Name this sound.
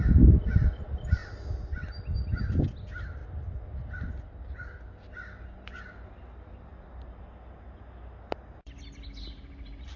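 crow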